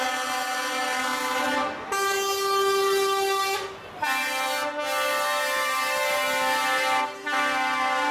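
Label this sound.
air horn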